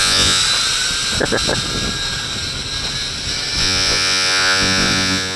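WLToys V686G quadcopter's small electric motors and propellers whining steadily in flight, heard from its onboard camera, the pitch wavering as it holds position. About a second in, three quick short sounds stand out above the whine.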